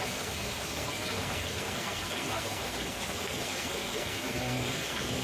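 Water trickling and running steadily, a continuous even splash.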